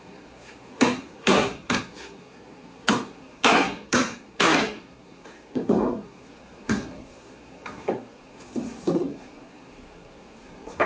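About a dozen sharp, irregularly spaced knocks and clatters of plywood parts and a cordless angle grinder being handled and set down on a wooden workbench.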